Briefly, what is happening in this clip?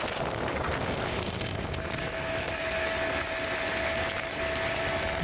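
Outboard motor running steadily at speed on a small open fishing skiff, with water rushing past the hull and wind buffeting the microphone.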